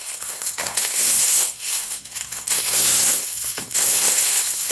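Plastic packaging of store-bought frozen parathas crinkling as one paratha is peeled off the stack and the bag is handled, in several rustling swells, loudest about a second in and again about three seconds in.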